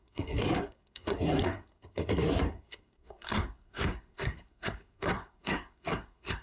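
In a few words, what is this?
knife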